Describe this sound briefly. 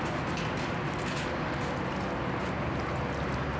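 Steady road-traffic noise.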